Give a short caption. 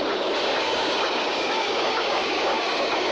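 Narrow-gauge steam locomotive No. 1 The Earl, a Beyer Peacock 0-6-0 tank engine, working a train away from a station with a loud, steady rush of steam and running noise.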